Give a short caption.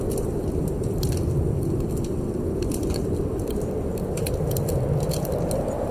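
Wood fire crackling in a fireplace under a hollow, eerie wind that slowly rises and falls in pitch.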